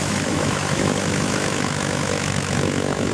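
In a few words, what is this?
airplane engine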